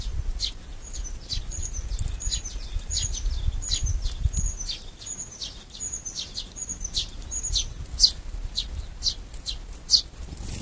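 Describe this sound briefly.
Sparrows chirping: a steady scatter of short, high chirps.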